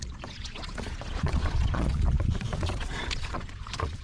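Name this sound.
water splashing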